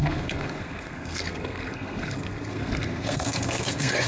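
A single sharp knock just after the start, then the low steady hum of a car cabin, with light metallic jingling and clicking near the end.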